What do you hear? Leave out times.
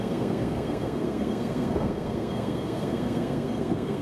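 Jet aircraft engines running steadily, a broad rumble with a thin, high, steady whine over it.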